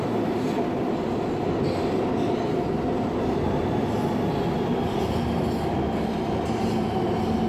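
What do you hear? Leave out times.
R160B subway train with Siemens propulsion pulling out of the station: wheel-on-rail rumble and clatter with a whining tone, loud while the cars pass close.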